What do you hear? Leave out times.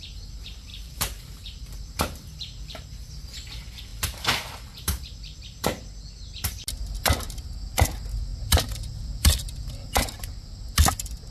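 Sharp wooden knocks of bamboo poles being struck and worked into a trellis.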